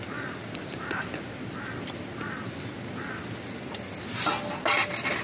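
A faint animal call repeats about twice a second, then dies away. Near the end come a few sharp clinks of metal bowls and utensils.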